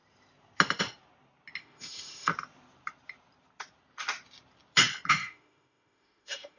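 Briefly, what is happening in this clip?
The pull-tab lid of a round sardine can being peeled back and off. A series of sharp clicks and scrapes.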